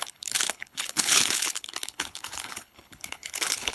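Clear plastic bag around a squishy toy crinkling as it is handled, in irregular rustles with a brief quiet moment about three seconds in.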